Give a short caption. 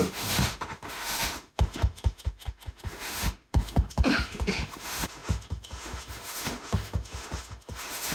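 Hands pressing, patting and rubbing rounds of flatbread dough on a cloth-covered wooden table.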